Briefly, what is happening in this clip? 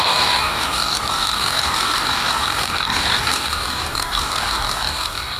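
Frigatebird courtship calls.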